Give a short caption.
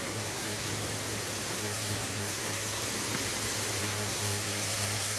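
Steady hiss of rushing, falling water.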